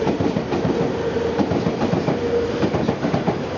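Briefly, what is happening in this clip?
Tobu 20050 series electric commuter train accelerating away from a station.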